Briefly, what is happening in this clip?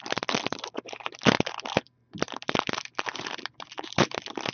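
Trading-card box packaging being opened by hand: cellophane, cardboard and a foil pack wrapper crackling and crinkling.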